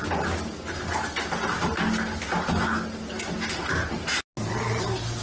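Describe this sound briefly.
A small dog tugging toilet paper off a wall-mounted holder, which rattles and clicks over and over.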